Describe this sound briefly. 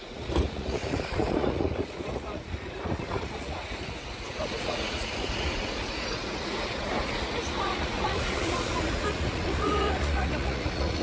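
Outdoor street ambience: a steady low rumble of wind on the microphone and road traffic, with indistinct voices talking nearby.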